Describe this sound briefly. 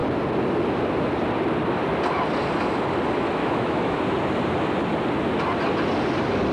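Steady rushing noise of ocean surf and wind on the camcorder microphone, even and unbroken.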